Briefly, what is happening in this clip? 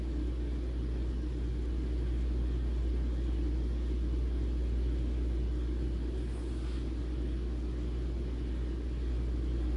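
Steady low rumble, even and unbroken, with no distinct events.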